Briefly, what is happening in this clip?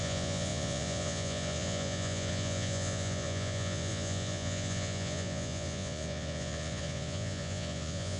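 Small engine of a motorized rice reaper-binder running steadily, growing slightly quieter over the span.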